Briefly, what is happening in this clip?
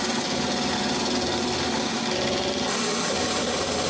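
A few sharp metallic clicks as the bolt is set in the lathe chuck.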